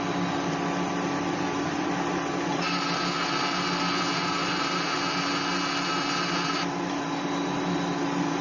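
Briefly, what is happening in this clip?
Laser skin-resurfacing machine running with a steady electrical hum and whine.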